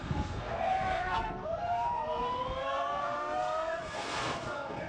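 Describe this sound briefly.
Several people exclaiming and shouting over one another, some in long drawn-out cries that rise and fall in pitch, over a steady low rumble of wind and a moving vehicle.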